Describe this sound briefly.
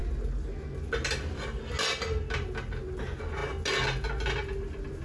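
An aluminium cooking pot and its lid clanking against a metal spoon: a few light clinks.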